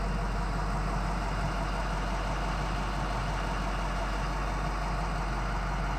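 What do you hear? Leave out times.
International VT365 6.0-litre turbo-diesel V8 idling steadily, heard from inside the truck's cab.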